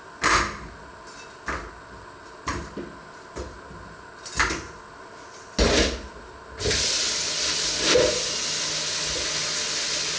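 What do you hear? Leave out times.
Kitchen handling noises: a string of knocks, clinks and clatters of cookware and cupboard doors.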